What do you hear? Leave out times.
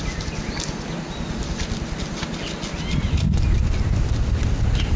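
A hand-held fish scaler scraping the scales off a whole fish: a run of short scratchy clicks at an uneven pace, with a few faint bird chirps.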